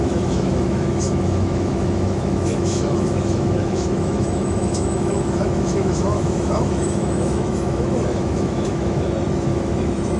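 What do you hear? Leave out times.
Cabin sound of a 2002 New Flyer D40LF transit bus under way: its Detroit Diesel Series 50 diesel engine and Allison transmission run with a steady low drone.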